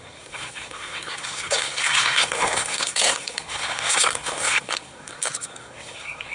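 Dry coconut palm fronds and fibrous leaf sheaths rustling and crackling as a hand pushes through them, with a few sharp snaps, loudest in the middle.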